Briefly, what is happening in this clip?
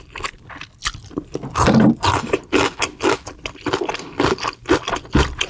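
Close-miked chewing of crisp food, a long run of quick crunches, broken by a few longer, louder noises.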